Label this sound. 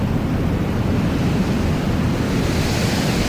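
noise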